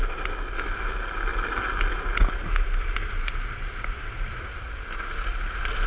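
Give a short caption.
Downhill longboard's wheels rolling fast over rough, cracked asphalt, a steady rumble with wind rush, swelling into several louder bursts of rumble.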